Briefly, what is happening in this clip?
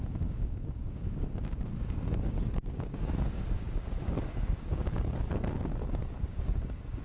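Wind buffeting the microphone of a camera mounted on a moving motorcycle, over the noise of the bike running at road speed. The level rises and falls unevenly with the gusts.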